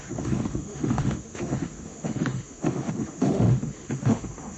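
Footsteps on a swaying swing bridge: irregular low thuds about twice a second as someone walks across it.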